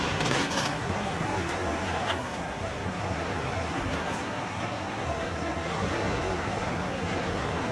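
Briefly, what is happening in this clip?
Wind on the microphone and water rushing past the hull of the coastal ship MS Nordkapp under way, a steady rush of noise.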